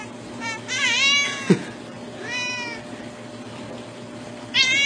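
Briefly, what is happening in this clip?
A cat meowing repeatedly, about five short arching meows, one of them wavering.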